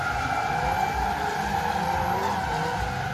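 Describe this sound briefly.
Stunt cars drifting, with engines running and tyres squealing in a steady wavering squeal.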